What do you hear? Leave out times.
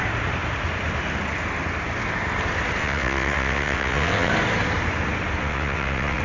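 Motorcycle engines running in a group, with a steady low rumble.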